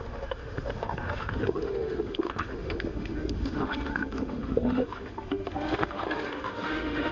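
Underwater sound picked up through a camera housing as a diver swims up toward the surface: a steady rush and gurgle of water with many small crackling clicks.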